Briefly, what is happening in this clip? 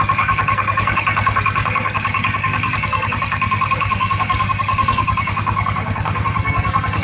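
Small stationary engine driving an irrigation water pump, running steadily at a fast, even beat with a constant whine above it.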